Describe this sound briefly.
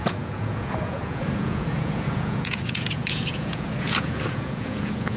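Small metallic clicks and clinks as the metal fittings of a canvas shoulder bag are handled.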